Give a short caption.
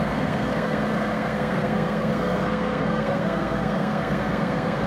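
Kubota compact track loader's diesel engine running steadily under load as the machine pushes a Bobcat grader blade along a gravel road, a constant even hum with no change in speed.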